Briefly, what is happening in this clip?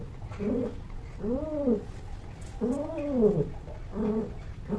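Domestic cat giving a series of low, drawn-out calls, about eight in all: short ones mixed with longer calls that rise and fall in pitch.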